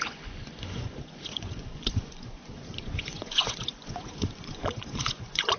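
Small irregular splashes and drips of water as hands work a wild brown trout in a landing net held in shallow stream water, a little louder about three and a half and five and a half seconds in.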